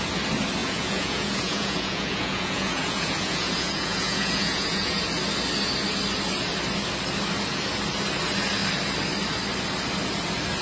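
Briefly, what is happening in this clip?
Angle grinder cutting steel.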